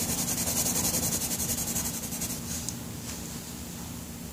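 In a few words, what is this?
colored pencil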